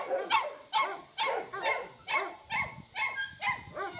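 Dogs barking over and over, short rising-and-falling barks at about two a second.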